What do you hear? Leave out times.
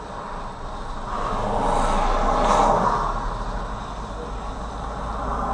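Road traffic passing on a highway: three vehicles go by, each a swelling and fading rush of engine and tyre noise.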